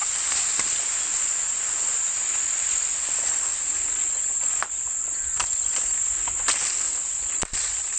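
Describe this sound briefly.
Insects buzzing in a steady, high-pitched drone, with a few sharp knocks and clicks scattered through it.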